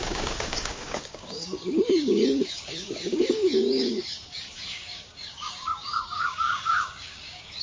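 A flutter of pigeon wings, then a pigeon cooing twice in low rolling phrases, with small birds chirping high above and a short trill near the end.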